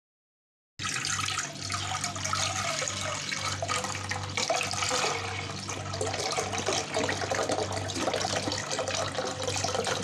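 Milk pouring in a steady stream into a nonstick pot, splashing as the pot fills, with a low steady hum underneath. The sound starts about half a second in, after dead silence.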